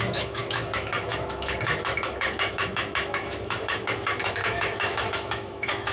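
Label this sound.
spoon in bowl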